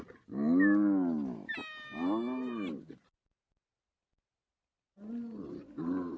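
Spotted hyenas calling: drawn-out calls that rise and fall in pitch, a higher, shriller call overlapping the second one. After a pause of about two seconds comes a run of shorter, choppier calls.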